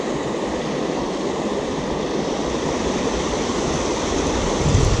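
Steady rush of a small creek's water running over its bed, a continuous even hiss.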